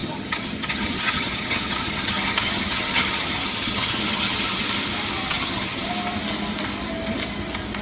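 Pot of water at a full rolling boil on an electric coil burner, foaming up to the rim: a steady hissing bubble, with a few sharp pops of bursting bubbles.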